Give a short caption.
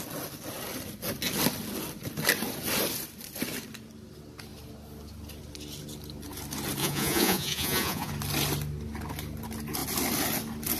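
A cardboard parcel being opened by hand.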